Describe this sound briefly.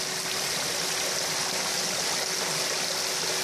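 Water splashing steadily into a koi pond, a constant even rush.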